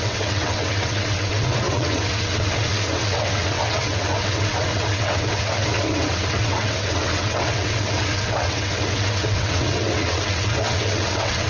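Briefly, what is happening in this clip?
Chicken curry sizzling in a steel wok on a gas burner while a wooden spatula stirs it, with soft scrapes and knocks against the pan over a steady hiss and a low hum.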